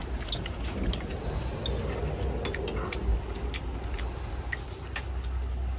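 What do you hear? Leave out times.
Eating at the table: spoons and chopsticks clicking now and then against ceramic bowls while noodle soup is eaten.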